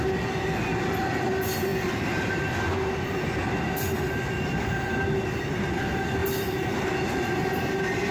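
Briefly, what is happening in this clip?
A long intermodal freight train's double-stack container cars and trailer flatcars roll past at speed: a loud, continuous rumble of steel wheels on rail, with steady high ringing tones and scattered sharp clicks over it.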